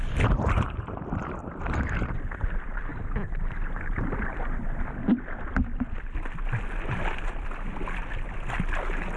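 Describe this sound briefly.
Seawater sloshing and splashing around a surfboard moving through the water, heard from a camera mounted on the board at the water surface: a loud, steady wash of water noise.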